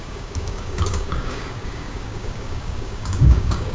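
A few faint clicks of a computer mouse and keyboard, around a second in and again late on.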